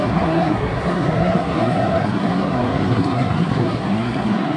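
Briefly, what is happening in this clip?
Bobcat T770 compact track loader's diesel engine running steadily while the machine drives and works its bucket.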